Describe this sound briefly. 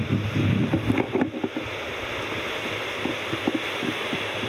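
Steady rushing outdoor noise.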